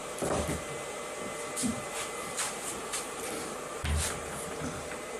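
Handling noise of small objects being moved about by hand: two knocks, about half a second and three and a half seconds in, with a few light clicks between them.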